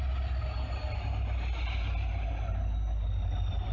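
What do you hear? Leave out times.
WDP4D diesel-electric locomotive's 16-cylinder two-stroke EMD engine running under power as it hauls an express train away from the station toward the listener. A steady low rumble.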